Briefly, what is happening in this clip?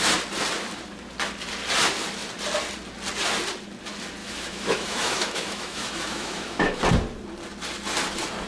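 Thin plastic trash bag rustling and crinkling as a wooden mortar is worked into it.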